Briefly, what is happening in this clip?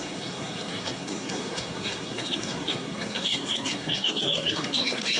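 Weaver birds chattering.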